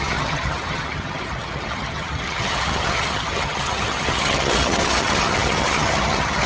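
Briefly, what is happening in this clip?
Rough sea surf washing and breaking, with wind buffeting the microphone.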